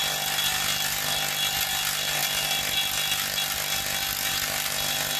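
Cordless impact wrench hammering steadily as it runs the propeller shaft nut tight onto an outboard's prop shaft.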